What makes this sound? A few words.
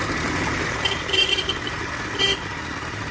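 motorbike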